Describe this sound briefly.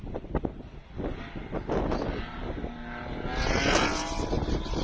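Race car engines revving hard on a dirt rally sprint track, their pitch climbing and dropping again and again through the gears.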